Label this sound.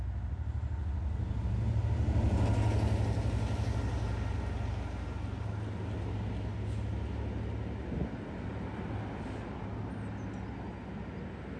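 train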